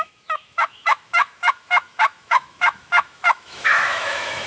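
A run of about a dozen turkey yelps from a hunter's call, about four a second, then, a little before the end, a wild turkey tom gobbling in answer with a long rattling gobble, the loudest sound.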